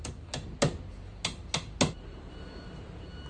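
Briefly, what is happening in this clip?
Workshop tool sounds.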